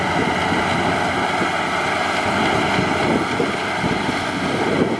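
Maxxi HD NDR 85 rice combine harvester running steadily under load as it cuts and threshes rice, its engine and threshing machinery giving a dense mechanical noise with a steady high whine over it.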